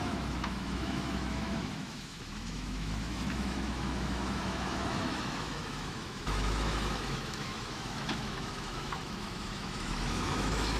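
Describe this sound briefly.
JCB backhoe loader's diesel engine running under load as the machine pushes and spreads gravel with its front bucket, with a few sharp clicks of stones.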